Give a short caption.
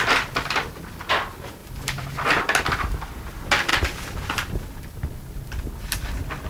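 Newspaper pages rustling and crackling as they are handled and turned, in several short bursts.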